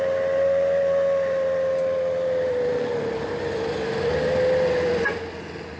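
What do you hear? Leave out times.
Diesel engine of a Mitsubishi Fuso light truck stuck in deep mud, running under heavy load.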